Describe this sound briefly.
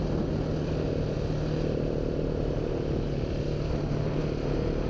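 KTM 690 SMC R's single-cylinder engine running under way, heard from the bike.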